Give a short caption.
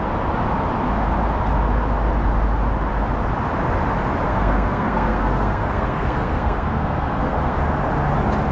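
Steady city street traffic noise, with cars going by.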